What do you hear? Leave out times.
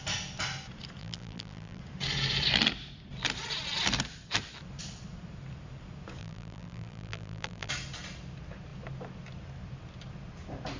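Hands working on motorcycle handlebar parts: scattered clicks, knocks and rustling.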